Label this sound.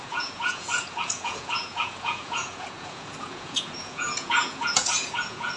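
animal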